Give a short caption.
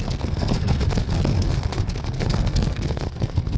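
Wind buffeting the microphone while riding a bicycle: a loud, continuous rumble with ragged low gusts that never lets up.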